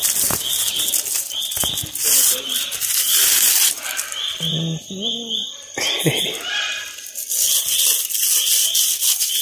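Thin plastic bag crinkling and tearing as it is peeled off a frozen ice pop, loudest about two and a half to three and a half seconds in.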